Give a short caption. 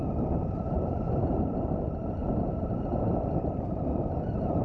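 Triumph Tiger 800's three-cylinder engine running under way on a rough gravel track, mixed with wind and road noise.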